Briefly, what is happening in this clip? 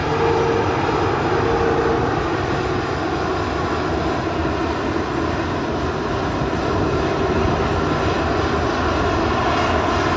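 Four CFM F108 turbofan engines of a USAF Boeing KC-135 Stratotanker running at taxi power as it rolls onto the runway. It is a steady jet whine over a low rumble, growing slowly louder through the stretch.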